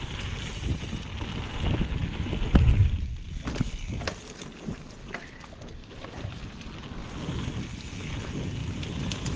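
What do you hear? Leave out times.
Wind rushing over the microphone and tyres rolling on a dirt trail as a mountain bike descends at speed, with the bike rattling and a few heavy thumps over bumps in the trail.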